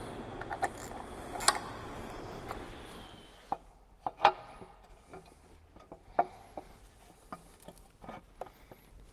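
Rubbing and handling noise, then scattered light clicks and knocks as a finned valve cover is worked down over an LS3 engine's coil packs. The cover catches on the coils and will not sit down into place.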